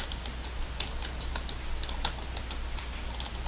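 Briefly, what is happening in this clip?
Typing on a computer keyboard: short runs of quick keystrokes with brief pauses between them, over a steady low hum.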